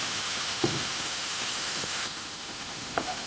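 Chopped tomatoes sizzling in hot oil in a nonstick frying pan. The sizzle eases a little past halfway, then a wooden spoon stirring them gives several sharp knocks against the pan near the end.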